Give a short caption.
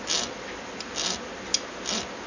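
A small abrasive hand tool scraping along a tiny chrome part of a diecast model truck. Scattered separate strokes come first.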